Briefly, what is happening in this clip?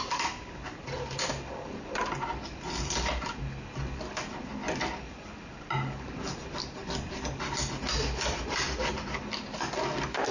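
A knife blade scraping and prying at old wood veneer on a cabinet top to lift it off. The scraping strokes come irregularly, with sharp clicks bunched in clusters.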